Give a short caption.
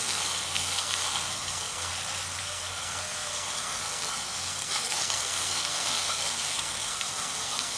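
Water jets spraying onto and splashing off a conformal-coated 120 mm computer fan in an IP55 water-jet test: a steady hiss of spray.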